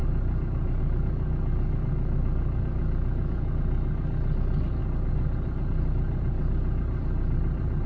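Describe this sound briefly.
Steady low rumble of street traffic and engines, with a few faint, short high-pitched sounds over it.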